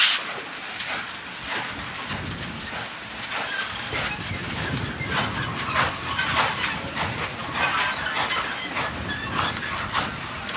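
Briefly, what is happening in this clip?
Norfolk & Western J-class 611 steam locomotive moving slowly, its exhaust and running gear beating in a steady rhythm.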